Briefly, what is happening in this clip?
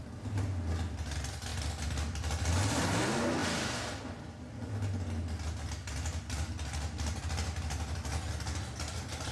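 Dart-block 427 Ford small-block V8 with a Holley Hi-Ram intake and Terminator X fuel injection, running on an engine dyno through its headers. It idles steadily.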